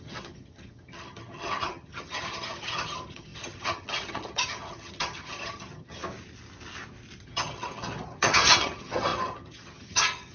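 Styrofoam packing being pulled out from inside a steel PC case: irregular scraping and rustling as the foam and gloved hands rub against the metal frame, loudest about eight and a half seconds in.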